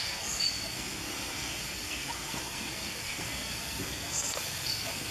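Outdoor ambience: a steady low background noise with short, high bird chirps now and then, in a few small clusters.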